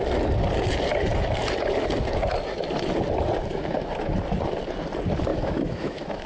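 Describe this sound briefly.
Cyclocross bike ridden fast over a dirt, gravel and grass track: a steady rush of tyre and wind noise, broken by frequent knocks and rattles as the bike hits bumps.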